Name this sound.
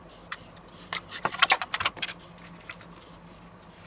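spoon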